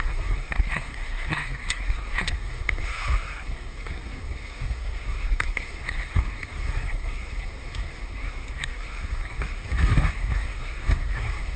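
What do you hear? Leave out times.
Low wind rumble on the microphone.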